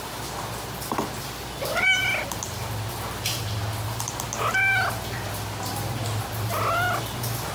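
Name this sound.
cat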